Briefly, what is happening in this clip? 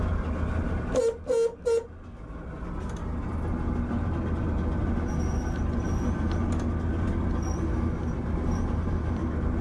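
Johnson 200 hp two-stroke outboard motor running steadily at idle just after starting.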